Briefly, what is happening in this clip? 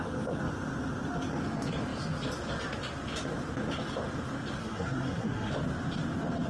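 Interior running noise of a Daegu Metro Line 3 rubber-tyred straddle-beam monorail car moving along its elevated guideway: a steady rumble with scattered light clicks and rattles.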